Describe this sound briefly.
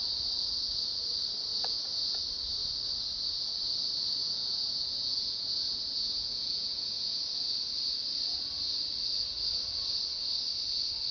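Cicadas singing.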